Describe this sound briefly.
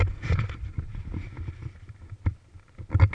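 Irregular knocks, rubbing and low rumble on a body-mounted action camera jostled as its wearer moves about.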